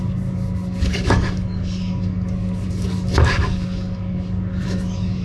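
Kitchen knife dicing a tomato on a wooden chopping board: a few separate taps of the blade on the board, the loudest about halfway through.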